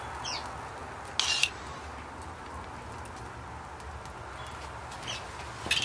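Outdoor ambience with a steady low rumble and two short falling bird chirps, broken by two brief sharp scraping sounds, one about a second in and one near the end.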